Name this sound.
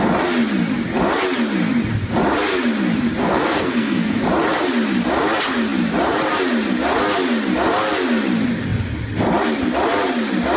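motorcycle exhaust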